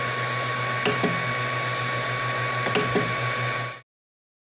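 Creality Ender 3 Pro 3D printer's fans running steadily at full speed while it preheats for PLA, with a few light clicks from the control knob being turned and pressed. The sound cuts off suddenly near the end.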